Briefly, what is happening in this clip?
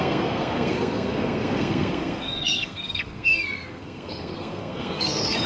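Outdoor ambience.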